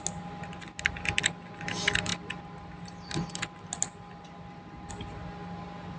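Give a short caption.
Computer mouse clicking.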